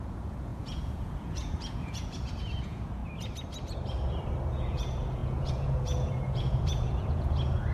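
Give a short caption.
Songbirds chirping and calling over and over.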